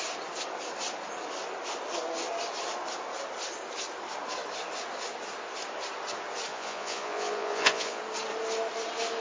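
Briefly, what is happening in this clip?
Paintbrush being worked over a cast cement baluster.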